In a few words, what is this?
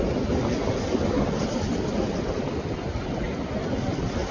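boat engine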